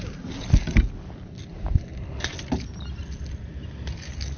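Scattered light clicks and knocks of handling: a hand lifting a largemouth bass out of a rubber landing net on a boat deck and working the lure free of its mouth.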